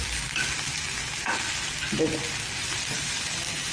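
Bitter gourd slices sizzling in hot oil in a non-stick pan while a spatula stirs them, with two sharp scrapes or taps of the spatula on the pan early on.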